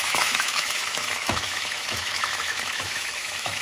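Raw chicken pieces sizzling in hot oil in a stainless steel pot: a steady, dense crackling hiss, with a few short knocks scattered through it.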